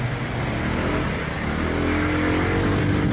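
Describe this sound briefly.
Police pickup trucks and motorcycles driving past on a street, their engines running.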